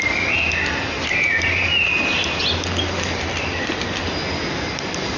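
Small birds chirping and twittering over a low steady outdoor hum, strongest in the first half, with scattered faint clicks.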